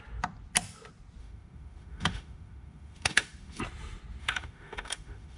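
Rubber hoses and plastic fittings being handled and moved around in an engine bay: scattered light clicks, taps and rustling, irregular and a second or so apart.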